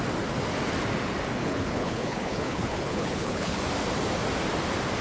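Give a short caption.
Steady ocean surf washing on the shore, with wind, rising and falling gently in long swells.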